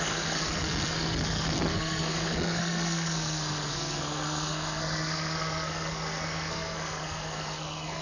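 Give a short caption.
John Deere tractor's diesel engine running steadily under load while pulling a five-furrow reversible plough through the soil.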